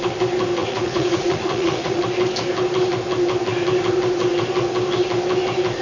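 Bedini-style pulse motor's drive coil buzzing with a steady hum and a rapid, even ticking as it pulses the 2.9-pound magnet rotor spinning above it. A sharp click near the end.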